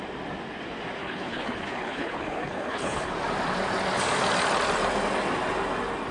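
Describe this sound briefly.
Heritage first-generation diesel multiple unit running past at close range alongside a station platform.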